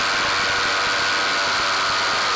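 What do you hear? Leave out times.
Motor of the camera-carrying aircraft running steadily at a constant pitch, loud and close to the onboard microphone.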